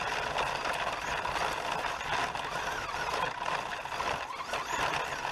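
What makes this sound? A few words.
R/C car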